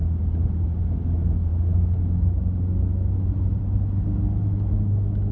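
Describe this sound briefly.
Engine and road noise heard from inside a moving vehicle's cabin.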